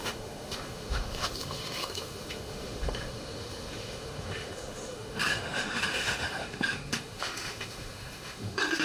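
Wooden spoon knocking and scraping against a plastic bowl as wet egusi paste is dropped into a pot of palm-oil soup, with soft liquid sounds. About eight and a half seconds in, a short loud clatter.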